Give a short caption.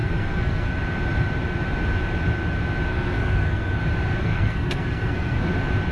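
Cockpit sound of an Embraer Phenom 300's twin Pratt & Whitney Canada PW535E turbofans at taxi idle: a steady engine hum over a low rumble, with a thin steady high whine.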